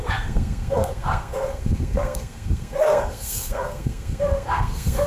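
An animal calling over and over in short pitched calls, about one and a half a second, with one louder call about two and a half seconds in.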